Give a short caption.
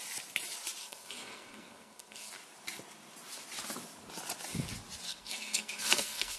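Paper rustling and crinkling in irregular bursts as a printed quick install card and a folded installation leaflet are handled, leafed through and unfolded.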